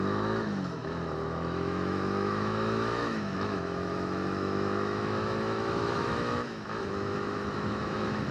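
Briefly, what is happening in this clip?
Honda CB300R's 286 cc single-cylinder engine accelerating hard through the gears.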